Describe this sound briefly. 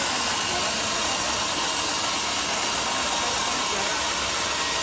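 Sawmill band saw cutting lengthwise through a large teak beam: a steady, even rushing noise of the blade in the wood that holds at one level throughout.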